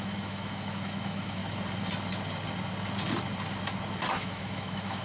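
Vegetables cooking in a covered frying pan on a gas burner: a low steady hum with a few faint scattered clicks and pops, the loudest about four seconds in.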